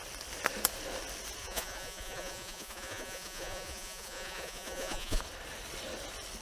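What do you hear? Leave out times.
Mountain bike riding along a dirt trail: a steady hiss of tyres and rattle, broken by a few sharp clicks and knocks.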